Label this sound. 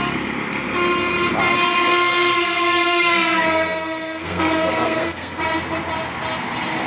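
road traffic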